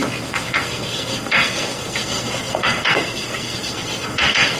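Chalk writing on a blackboard: sharp taps of the chalk striking the board, some single and some in quick groups of two or three, with faint scratching between them.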